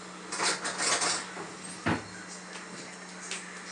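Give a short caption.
Kitchen drawer opened and shut with cutlery rattling as another spoon is fetched: a handful of sharp knocks and clatters.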